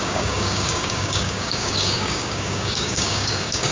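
Sliced onions frying in hot oil in a pan, a light steady sizzle with scattered small pops and crackles, as a silicone spatula stirs them. The sizzle turns suddenly louder just before the end.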